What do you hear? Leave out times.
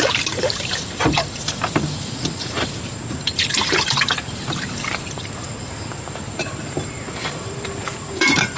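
Water being poured into a metal cooking pot and rice being swished and stirred by hand in it, with splashing and trickling.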